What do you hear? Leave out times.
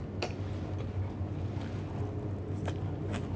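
Close-miked eating: biting into and chewing grilled barbecue meat, with scattered sharp crunchy clicks.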